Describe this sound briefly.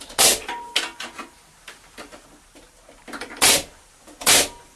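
Pneumatic stapler driving 38 mm, 16-gauge staples into the corner joints of a wooden hive box.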